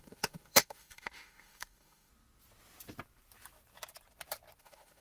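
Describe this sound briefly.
Small parts and tools being handled.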